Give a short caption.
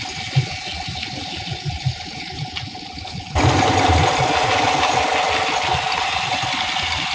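Small electric motor of a battery-operated walking plush toy dog whirring steadily as it walks, over a faint hiss.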